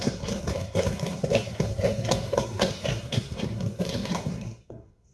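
Wet, freshly salted peeled potatoes tossed in a stainless steel bowl, a dense run of knocks as they tumble against the metal and each other, stopping about four and a half seconds in.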